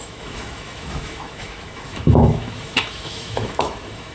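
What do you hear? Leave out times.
A metal spoon clinking a few times against a small ceramic bowl of freeze-dried strawberry pieces.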